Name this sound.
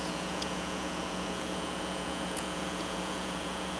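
background hum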